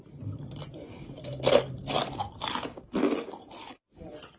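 Close-up crunching and chewing of chicharon (fried pork rinds): a run of sharp, separate crunches about half a second apart.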